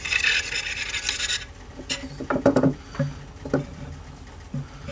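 An oily rag wiped along the steel magazine tube of a Winchester 94 lever-action rifle: a hissy rub lasting about a second and a half, followed by a few light knocks and clicks as the parts are handled.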